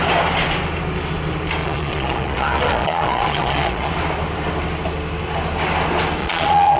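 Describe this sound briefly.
Caterpillar tracked excavator's diesel engine running steadily while it demolishes a building, with several crashes and scrapes of falling masonry and metal debris.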